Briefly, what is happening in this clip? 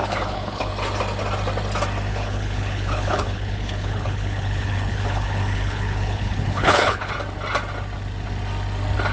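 Compact tractor's engine running steadily while its front loader and pallet forks lift a large tractor tire, with a few sharp knocks along the way.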